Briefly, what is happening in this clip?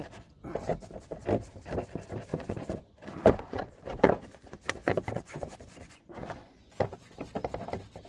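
A small brush scrubbing grime from a chainsaw's sprocket and clutch housing with gasoline, in quick, irregular scratchy strokes.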